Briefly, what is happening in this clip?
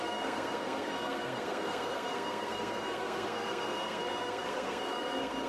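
Ampex AVR-1 two-inch quadruplex videotape machine running in playback: a steady mechanical running noise with a few steady high-pitched tones through it.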